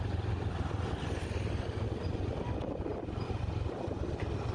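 Steady low rumble of a moving motor vehicle: engine and road noise, holding an even level with no pauses.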